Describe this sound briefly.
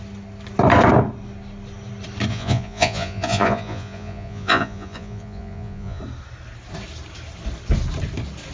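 Steel spoon clinking and scraping against a ceramic plate while mixing marinade into raw chicken wings, in scattered knocks and scrapes.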